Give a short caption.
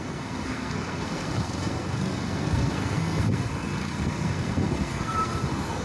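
Steady hum of road traffic, with a few short vehicle horn toots.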